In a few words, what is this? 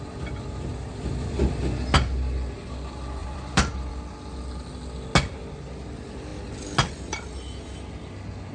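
hammer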